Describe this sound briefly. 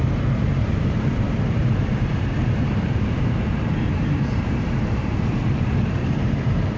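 Steady road noise inside a car's cabin at motorway speed: a low rumble of tyres and engine with a hiss over it, the tyres running on a wet road.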